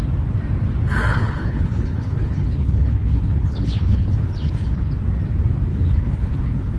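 A woman's deep breaths while she holds a bear plank: one breathy exhale about half a second in and another near the end, over a steady low rumble.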